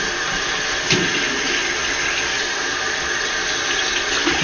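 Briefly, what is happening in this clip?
Bathroom sink tap running in a steady stream, with a few splashes as water is scooped to the face.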